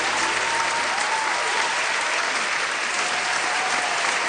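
Audience applauding steadily as a sung bolero ends.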